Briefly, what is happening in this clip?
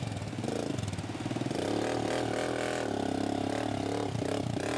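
ATV engines revving hard in deep mud, the pitch climbing and dropping again and again as the quads spin their tyres and push through.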